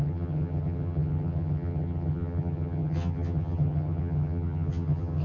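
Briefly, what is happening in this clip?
Steady low hum of a newly installed Day & Night 95% high-efficiency gas furnace running in heating mode, its burner and blower on. Scattered light clicks sound over it.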